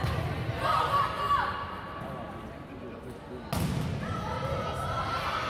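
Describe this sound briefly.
Players and spectators shouting in a reverberant gym during a volleyball rally, with the thud of ball hits and bounces.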